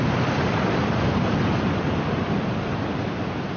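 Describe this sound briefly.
Ocean surf.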